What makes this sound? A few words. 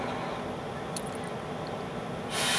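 breath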